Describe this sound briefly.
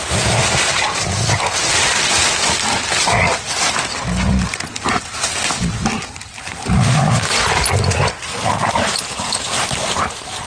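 Two Rottweilers nosing through a pile of dry branches and leaf litter. Brushwood rustles and crackles throughout.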